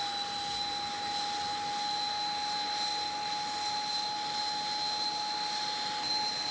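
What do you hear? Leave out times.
De Havilland Goblin turbojet of a DH.115 Vampire T55 starting up.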